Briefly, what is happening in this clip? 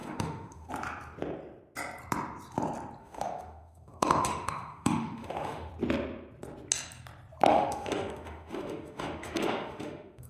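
Close-up crunching of slate bars being bitten and chewed, a dense run of sharp crackling bites and grinding, broken by a few short pauses.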